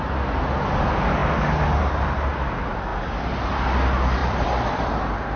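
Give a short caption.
City street traffic.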